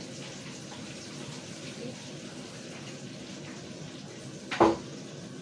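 Coated chicken pieces deep-frying in hot oil: a steady sizzle, with one brief sharp sound about four and a half seconds in.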